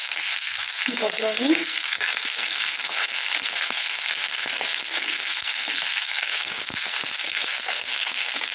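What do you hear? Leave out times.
Cut green chillies sizzling in hot oil in a non-stick pan, a steady hiss with scattered crackles, while a spatula stirs them.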